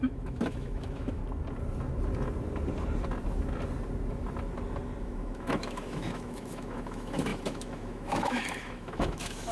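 Car idling, heard from inside the cabin as a steady low rumble, with several sharp clicks and knocks of things being handled, mostly in the second half.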